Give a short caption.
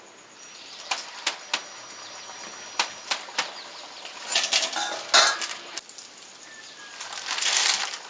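Metal skimmers clinking against an iron kadai and steel bowls while pithas deep-fry in hot oil with a faint steady sizzle.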